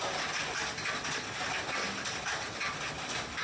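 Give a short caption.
Rain and sleet hitting a tin roof: a steady hiss with many irregular sharp ticks and taps of drops and ice pellets striking the metal.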